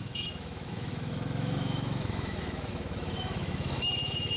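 Motorbike engine running at low speed with a quick, even firing pulse, getting louder about a second in. A vehicle horn sounds with a steady high tone near the end.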